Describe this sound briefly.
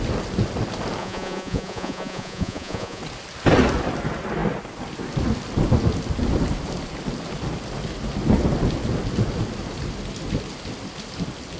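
Heavy rain pouring in a thunderstorm.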